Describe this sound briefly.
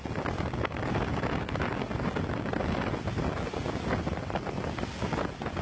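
Storm wind buffeting the microphone in a loud, continuous rumble, with the rush of heavy seas underneath.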